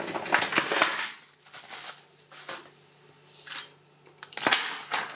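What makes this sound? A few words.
locks and keys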